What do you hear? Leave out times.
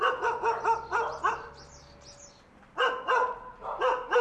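A dog barking, first in quick runs of several barks.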